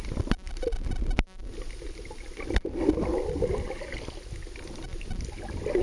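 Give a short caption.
Muffled underwater rumble and gurgling of water moving around a submerged camera, with a couple of brief dropouts.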